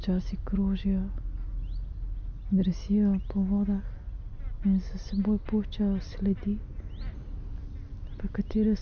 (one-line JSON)
{"title": "walking poems, Slovenia - walking poems", "date": "2012-09-02 18:24:00", "description": "late summer ambience while walking the poem", "latitude": "46.43", "longitude": "15.66", "altitude": "264", "timezone": "Europe/Ljubljana"}